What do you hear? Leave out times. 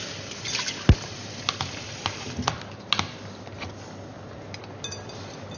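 Kitchen utensils clattering as a metal food mill and bowls are handled: scattered knocks and clacks.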